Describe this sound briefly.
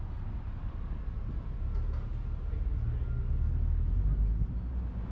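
Street traffic: a motor vehicle's engine rumbling close by and a car passing.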